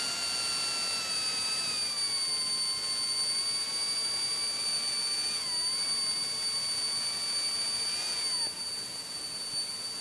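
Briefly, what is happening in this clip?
Commander 112's electric hydraulic landing-gear pump whining as the gear retracts.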